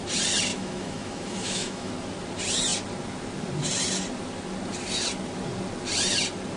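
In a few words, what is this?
robot servo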